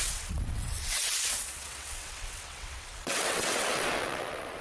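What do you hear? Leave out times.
Salute rockets launching from a launch rack with a long rushing hiss.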